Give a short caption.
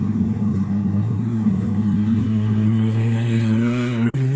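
Off-road race car engines revving hard as the cars pass on a dirt track, the pitch climbing and dropping with each throttle and gear change. The sound jumps abruptly between clips.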